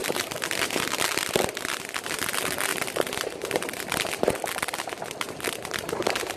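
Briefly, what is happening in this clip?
Ground-level fireworks crackling and popping densely without a break, with a few louder bangs mixed in.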